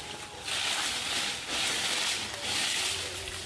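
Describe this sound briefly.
Dry leaves and twigs rustling and crackling in uneven bursts as people move and pick through undergrowth.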